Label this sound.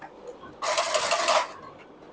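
stitching machine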